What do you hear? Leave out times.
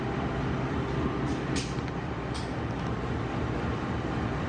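CC 201 diesel-electric locomotive (GE U18C) idling at a standstill: a steady engine drone.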